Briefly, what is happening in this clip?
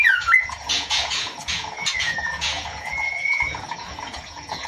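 Female white-rumped shama calling to the male.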